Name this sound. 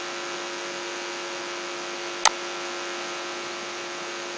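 computer mouse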